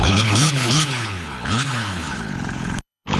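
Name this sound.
RC engine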